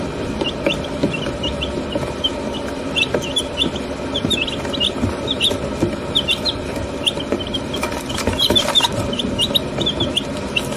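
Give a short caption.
White Leghorn chicks, about a week old, peeping constantly: a dense run of short, high chirps from several chicks at once.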